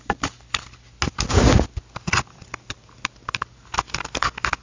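Hands working a doll loose from its plastic packaging: scattered light clicks and scrapes of plastic, with a short rustle about one and a half seconds in.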